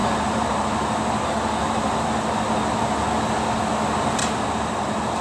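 Steady running of factory machinery: a loud, even noise with a constant low hum, and one brief sharp click about two-thirds of the way through.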